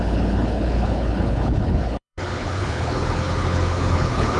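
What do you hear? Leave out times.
Engine of a small articulated farm loader running steadily as it pushes a feed-pusher blade along the feed alley.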